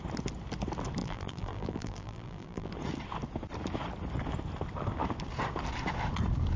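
Footsteps crunching through fresh snow in a walking rhythm, with a low rumble growing louder near the end.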